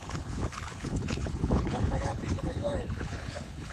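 Footsteps on a dirt path with wind buffeting the microphone. About two seconds in there is a brief call in a person's voice that rises and falls.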